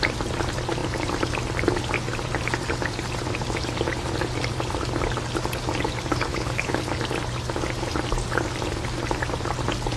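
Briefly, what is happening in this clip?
Pot of fish stew (pinangat na galunggong) boiling hard.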